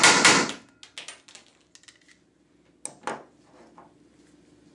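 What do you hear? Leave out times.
Weihrauch HW94 9 mm P.A.K. blank pistol firing Umarex PTS blank cartridges in quick strings into a foil-wrapped box.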